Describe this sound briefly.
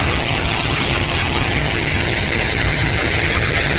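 Steady outdoor background noise: an even hiss with an uneven low rumble, and no distinct events.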